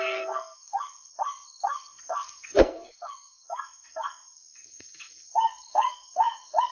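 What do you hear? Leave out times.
White-breasted waterhen calls played over a small horn loudspeaker as a lure.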